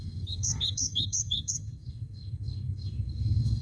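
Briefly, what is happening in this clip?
Cinereous tit (gelatik batu) calling.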